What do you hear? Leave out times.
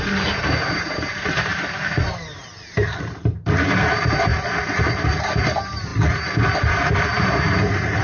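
Immersion (stick) blender running in a pot of cooked onion, peppers and broth, pureeing it into a sauce. The motor runs in long stretches, stopping briefly several times along the way.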